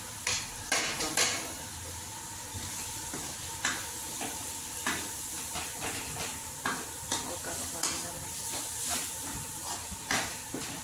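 Masala sizzling as it fries in a metal kadhai, stirred with a steel spatula. Irregular scrapes and clinks of the spatula against the pan sound over a steady frying hiss.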